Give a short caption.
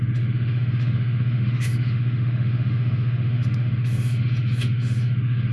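A steady, low-pitched machine hum, like a small motor or fan running, with a few faint rustles and clicks as the plastic model hull is handled.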